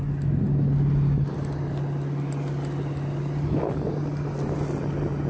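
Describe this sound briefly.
Steady drone of the parasail tow boat's engine, heard from high above.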